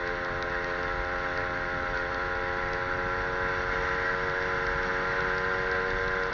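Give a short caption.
Casa Performance SSR265 two-stroke scooter engine running under way, with steady road and wind noise.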